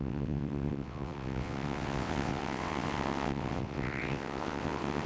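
Ocean surf breaking, and shallow water washing up over the sand. About one and a half seconds in, the hiss of the wash grows brighter and fuller as the water rushes in close by.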